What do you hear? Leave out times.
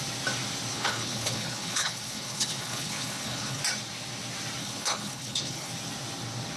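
Raw chicken pieces sizzling and frying in hot ghee in a steel karahi.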